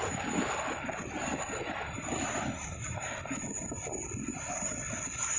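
Distant jet engines of a formation flypast, airliners escorted by small aerobatic jets, making a steady roar with a thin high whine above it.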